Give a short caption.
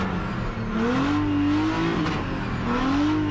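Drift car's engine revving.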